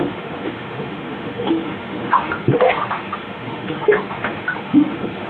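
A toddler playing quietly in bathwater: light water sounds and scattered small taps and clicks, with a few brief soft vocal sounds from the child.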